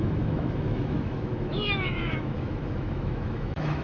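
Steady low road noise inside a moving car's cabin. About two seconds in, one short, high cry that falls in pitch rises above it.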